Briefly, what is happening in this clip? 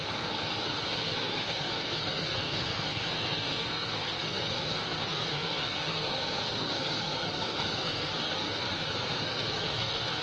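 Steady rush of wind noise over a motorcycle's engine as the bike cruises at about 90 to 100 km/h, heard through a bike-mounted action camera's microphone; the hiss is the loudest part and does not change.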